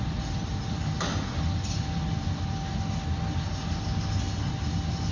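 Steady low machinery hum of a commercial kitchen, likely its fans and refrigeration, with a faint steady tone over it. A couple of brief clinks come from work at the prep counter, one about a second in.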